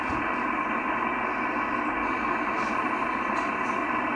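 Steady static hiss from a Yaesu FT-1000MP HF transceiver's speaker, tuned to an empty 11-metre channel: band noise with no station transmitting.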